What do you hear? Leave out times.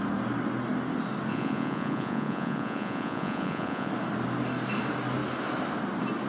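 Steady rumble of trains on an elevated subway structure mixed with street traffic below, as an R160 subway train approaches from the distance. Low hums swell and fade now and then.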